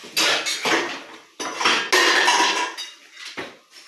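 Dishes, pots and utensils clattering as they are handled on a kitchen counter, in two bouts of about a second each, the second the loudest, with a single knock near the end.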